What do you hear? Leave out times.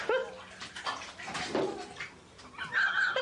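A toddler squealing and splashing in a bathtub of water, with high, wavering cries and sloshing.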